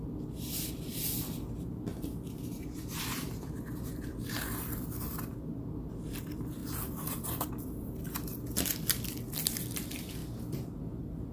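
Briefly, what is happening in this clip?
Washi tape being peeled off the edges of a watercolor paper sheet in a series of short, irregular ripping strokes, with some paper rustling, over a faint steady hum.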